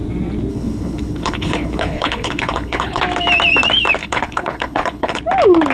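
A small group clapping, starting about one and a half seconds in as the ceremonial ribbon is cut, with voices cheering over it.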